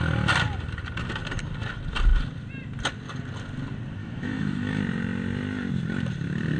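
Indistinct voices over a running motorcycle engine, with scattered sharp clicks and knocks, the loudest near the start and another about two and a half seconds in.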